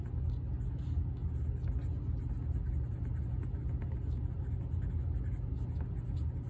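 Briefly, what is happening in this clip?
Home furnace running with a steady low rumble, under the light, intermittent scratching of a watercolour pencil colouring on paper.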